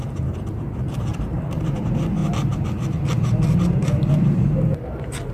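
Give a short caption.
Broad-tipped marker scratching over paper in quick back-and-forth colouring strokes.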